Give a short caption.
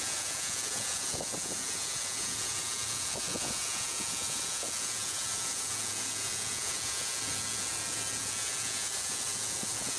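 Steady industrial machine noise from a large crankshaft turning in a belt-type journal polishing machine, with a continuous hiss.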